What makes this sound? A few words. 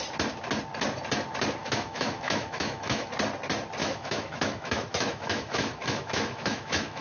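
power hammer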